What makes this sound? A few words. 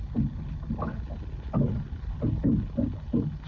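water lapping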